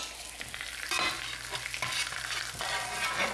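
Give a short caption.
Crab cakes and bacon sizzling in bacon grease and butter in a cast iron skillet, with a spatula scraping and knocking against the pan several times as they are worked and turned.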